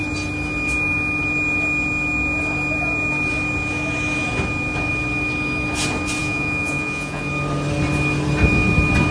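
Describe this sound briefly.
Steady hum of workshop machinery with a constant high-pitched whine.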